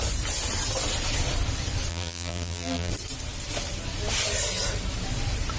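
Dry, rustling scrapes as a moth orchid's dried-out roots are handled among chunks of charcoal potting medium, in two or three short hissy bursts over a low steady rumble.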